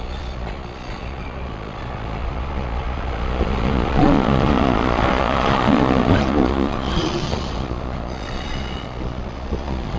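East Coast InterCity 125 (HST) pulling into the platform: the Class 43 power car's diesel engine grows louder and is loudest about four seconds in as the power car passes close by. It then fades as the coaches roll past, with brief high squeals from the wheels near the end.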